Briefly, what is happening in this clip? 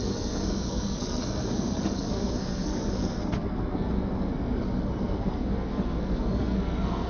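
Steady low rumble of outdoor street background noise.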